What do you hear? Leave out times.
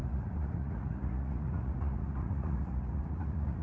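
Empty grain hopper cars of a long freight train rolling past, a loud steady rumble of wheels on rail.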